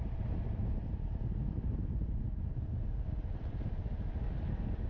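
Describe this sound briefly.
Honda Africa Twin CRF1100L motorcycle running on the move, its engine under a heavy low wind rumble on the microphone.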